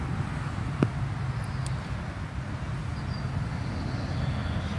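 Steady low rumble of outdoor background noise, with a few faint clicks in the first half.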